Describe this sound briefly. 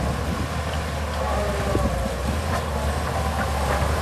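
Shantui DH17C2 bulldozer's diesel engine running steadily under load while the machine pushes soil and trees, with irregular low thuds and scattered sharp clicks and cracks.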